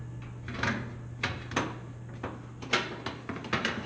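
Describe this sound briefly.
Metal wire oven racks being slid back along the oven's side rails and pushed home: a quick run of metal clatters and knocks.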